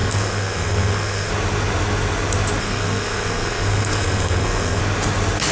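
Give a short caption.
Scattered computer keyboard keystrokes and mouse clicks, about ten in all.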